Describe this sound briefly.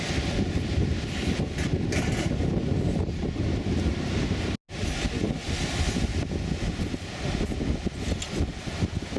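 Wind buffeting the microphone.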